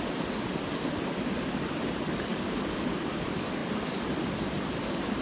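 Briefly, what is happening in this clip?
Mountain stream running over rocks: a steady, even sound of flowing water.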